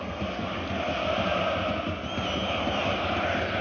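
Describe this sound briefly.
Football stadium crowd: a steady din of fans, with chanting that swells and fades.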